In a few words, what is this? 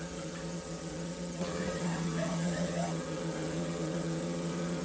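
mains hum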